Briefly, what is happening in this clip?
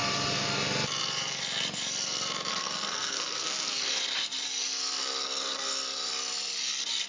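Hand turning tool cutting a spinning oak spindle on a lathe: a steady dry scraping as shavings peel off, over a faint steady hum.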